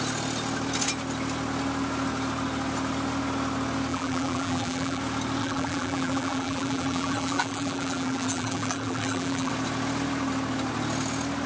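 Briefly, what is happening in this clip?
Swaraj 855 tractor's 55 hp diesel engine running steadily under load, driving a rotavator through its PTO shaft, at an even, unchanging pitch.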